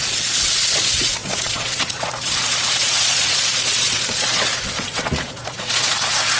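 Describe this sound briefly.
Floam, a slime packed with tiny foam beads, squeezed and kneaded by hand.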